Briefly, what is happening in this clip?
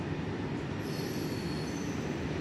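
Freight train of grain hopper wagons rolling past, a steady rumble of wheels on rails.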